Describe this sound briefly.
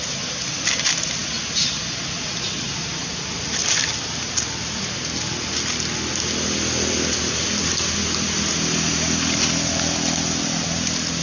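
Insects droning steadily in one high-pitched tone.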